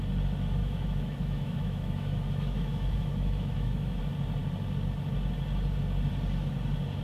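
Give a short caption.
A large engine idling steadily, a constant low hum that holds one pitch throughout.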